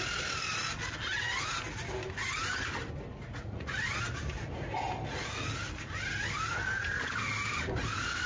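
Toy RC crawler buggy's small electric motor and gearbox whining while driving, rising in pitch several times as the throttle is pushed.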